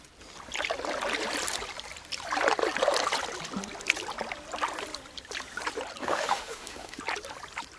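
Kayak paddle strokes: the blades dipping and pulling through water, with splashing and dripping that swell and fade every second or two.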